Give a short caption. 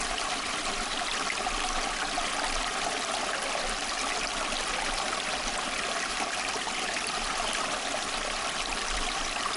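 Small stream flowing over rocks: a steady, even rush of water with fine splashing and little low rumble.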